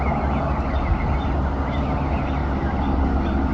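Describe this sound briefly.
Canada goose goslings peeping, a long run of quick, high chirps, over a steady low rumble.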